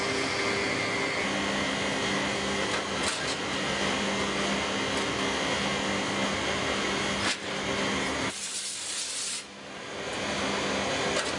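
Factory machinery running with a steady hum, its character changing abruptly a few times. About eight and a half seconds in, a sharp hiss lasts about a second.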